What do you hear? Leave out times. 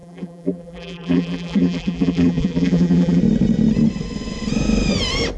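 Cordless DeWalt impact driver driving a screw to fasten a plastic exterior electrical box.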